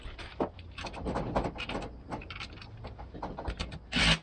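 Steel bolts clicking and rattling irregularly as they are threaded by hand into a beadlock ring, with two louder clatters near the end.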